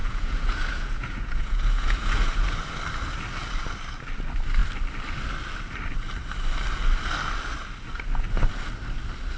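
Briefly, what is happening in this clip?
Skis carving and scraping over hard-packed groomed snow.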